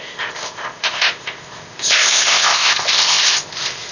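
A sheet of paper being crumpled into a ball by hand: light rustling at first, then a loud, dense crackle for about a second and a half from halfway through.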